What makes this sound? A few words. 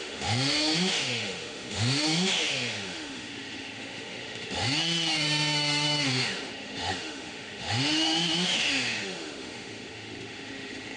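chainsaw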